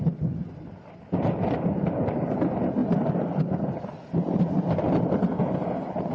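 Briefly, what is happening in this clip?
Thunder: a sudden loud clap and rumble.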